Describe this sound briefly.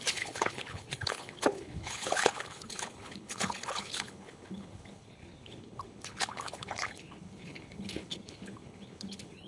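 Splashing and squelching in shallow water and wet mud: bare feet slapping through the flooded field and hands digging in the mud.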